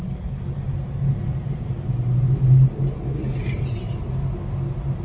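A marble rolling along plastic marble-run track: a steady low rumble that swells to its loudest just before the middle, followed by a brief higher rattle.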